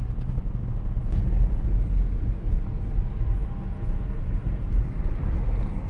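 Steady low rumble of road and engine noise inside the cabin of a moving Honda Odyssey (RB1) minivan.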